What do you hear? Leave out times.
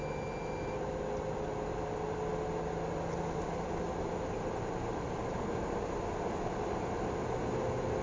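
Mercedes Sprinter 319 CDI's 3.0-litre V6 diesel heard from the cab, accelerating hard from a standstill.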